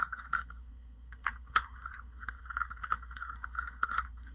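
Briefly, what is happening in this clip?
Small screwdriver working the screws of a Ford alternator's brush holder: two stretches of rapid metal-on-metal scraping and clicking.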